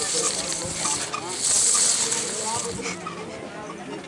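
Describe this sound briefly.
Child bouncing on a trampoline mat.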